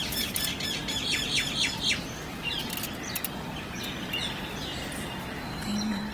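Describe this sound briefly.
Small birds chirping and twittering.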